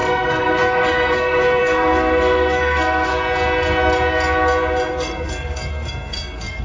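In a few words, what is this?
train horn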